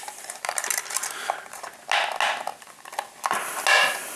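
Plastic housing of a sewing machine foot pedal clicking and creaking as its two halves are forced apart by hand, with a few sharp snaps about two seconds in and again near four seconds.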